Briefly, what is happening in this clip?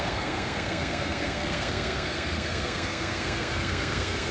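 Buses and coaches running close by in street traffic: a steady low engine rumble.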